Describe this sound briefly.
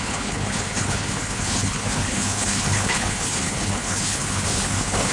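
Rice and browned vermicelli toasting in butter and oil in a stainless steel pot: a faint sizzle and the scrape of a wooden spatula stirring the grains, over a steady low hum.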